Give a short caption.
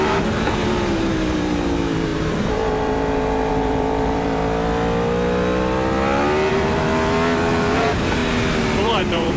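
2018 Yamaha R1's crossplane inline-four engine under way, its pitch climbing and dropping several times as the throttle is opened and rolled off.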